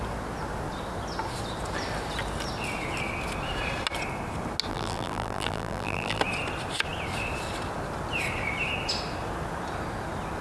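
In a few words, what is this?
bird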